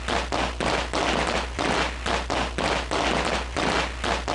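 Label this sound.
tapping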